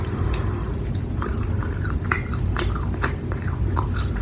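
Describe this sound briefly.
A person quietly chewing and biting into sauced chicken wings, with scattered small wet clicks and smacks.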